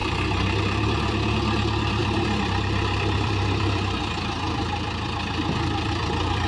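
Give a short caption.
JCB 3DX backhoe loader's diesel engine running under load as the machine works itself through and out of river water.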